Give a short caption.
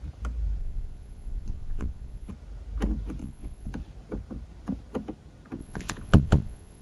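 Electric sunroof motor running as the glass panel slides open.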